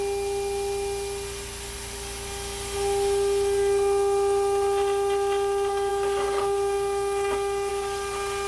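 CNC router spindle running at about 24,000 rpm, a steady high whine, as a single-flute end mill contour-cuts an aluminium plate, with an air blast hissing on the cutter. The whine drops a little about one and a half seconds in and comes back about three seconds in, and there are a couple of light ticks near the end.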